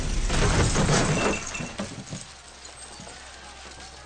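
Glass and debris shattering and clattering down after a blast. It is heavy for about the first two seconds, then dies down to a quieter scatter.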